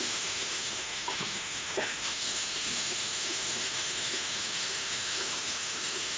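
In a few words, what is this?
running water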